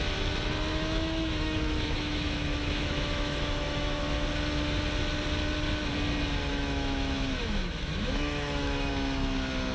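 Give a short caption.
Sport bike engine running hard at track speed over a steady rush of wind and road noise.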